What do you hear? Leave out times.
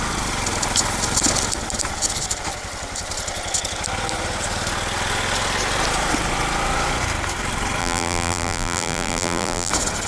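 Motorcycle riding at low speed along a rough, slippery dirt road: a steady engine and road rumble with scattered clicks and knocks from the bumpy surface.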